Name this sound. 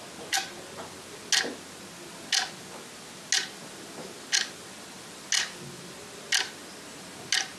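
clock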